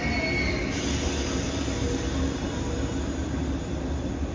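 JR West 117-series electric train pulling slowly into a station platform, its wheels and running gear giving a steady low rumble. A thin high brake or wheel squeal dies away about a second in.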